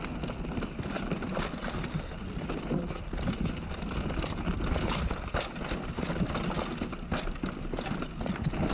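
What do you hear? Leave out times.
Mountain bike riding fast down a gravel and rocky dirt trail: tyres crunching and rolling over stones, with frequent rattles and knocks from the bike at each bump over a steady rush of wind noise.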